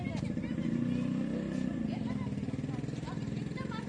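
A small engine running steadily with a fast, even pulse, growing louder about a second in.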